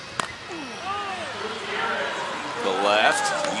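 A single sharp crack of the bat hitting a pitched baseball about half a second in, followed by the ballpark crowd cheering and shouting, growing louder as the ball carries.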